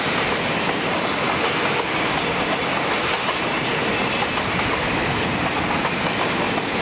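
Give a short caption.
Container freight train rolling past, its steel wheels running over the rails with a steady, unbroken noise.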